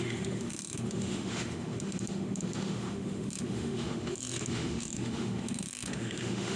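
Spinning reel ratcheting and buzzing in short, irregular bursts as it is worked by hand, its drag set loose for a live-bait rig. A steady low hum runs underneath.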